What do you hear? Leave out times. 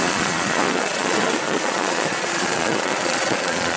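Kubota DC-105X rice combine harvester running while it harvests, a loud, steady mechanical rush of its diesel engine and threshing machinery.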